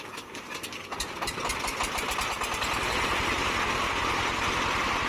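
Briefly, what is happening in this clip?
Single-cylinder diesel engine of a rice huller being hand-cranked with an even beat.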